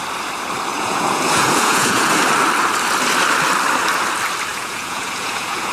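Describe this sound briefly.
Sea surf washing up a beach.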